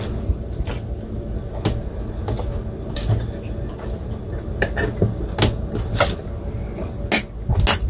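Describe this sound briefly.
Clicks and knocks of small objects being handled and set down on a wooden floor: wooden mixing sticks and a small metal can.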